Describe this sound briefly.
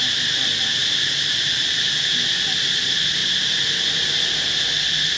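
Steady, high-pitched chorus of insects in the trees, a continuous drone that does not change.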